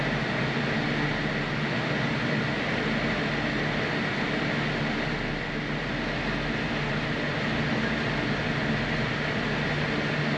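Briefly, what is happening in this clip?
Gasoline being poured slowly from a plastic gas can into a new fuel-water separator filter, over a steady mechanical hum.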